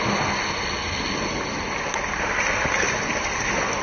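Water spraying from a garden hose onto a baby elephant and spattering into a paddling pool: a steady hiss of running water. A single sharp click about two seconds in.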